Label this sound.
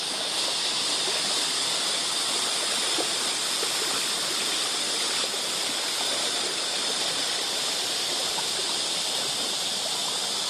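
creek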